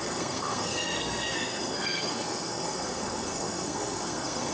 osprey chirps squawks cries
Osprey in the city, chirps, squawks cries. Crickets and city BG with airplane and traffic in far distance.